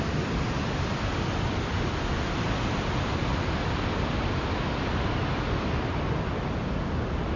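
Whitewater mountain creek rushing over rock rapids, a steady, unbroken hiss and rumble of water; slightly less hiss near the end.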